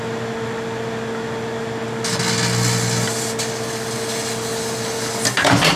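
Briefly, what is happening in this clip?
Microwave oven starting with a short beep and click.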